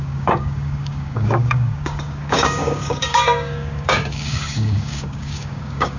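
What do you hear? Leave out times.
A metal military mess kit pan and its lid plate clink and knock as they are handled and set on a wooden table, about half a dozen separate strikes.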